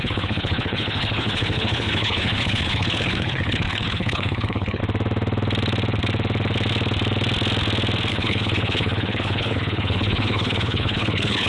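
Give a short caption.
ATV (quad bike) engines running loudly and steadily, with little change in pitch, as the quads churn through mud and water.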